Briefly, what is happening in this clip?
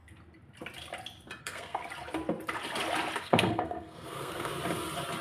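Wet Brazilian spinach leaves being handled in a stainless steel colander, with scattered small clicks and rustles.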